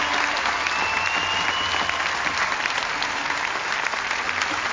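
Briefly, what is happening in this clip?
A large crowd applauding, with dense, steady clapping.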